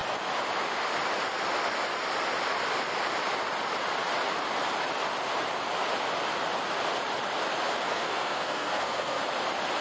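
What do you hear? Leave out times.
Flood-swollen river pouring over a dam spillway and churning into whitewater below: a steady, unbroken rush of water.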